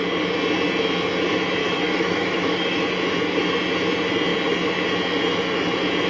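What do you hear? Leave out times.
Electric mixer motor running steadily as it whips cream.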